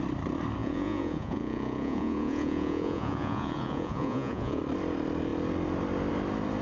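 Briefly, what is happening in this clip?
Motocross dirt bike engine heard from on board, revving up and down continuously as the throttle is worked through corners and straights.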